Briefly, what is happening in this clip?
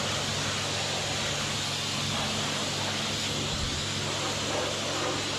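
High-pressure jet wash lance spraying water onto a muddy dirt bike's knobbly tyre, chain and frame: a steady hiss of spray with a steady low hum underneath.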